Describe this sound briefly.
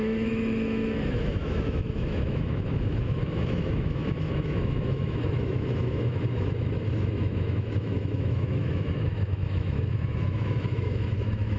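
Arctic Cat 440 Panther snowmobile's two-stroke engine running under way, its pitch rising and falling as the throttle is worked.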